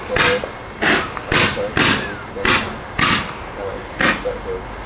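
Roman candle firing its stars one after another: seven sharp pops, roughly one every half-second to second.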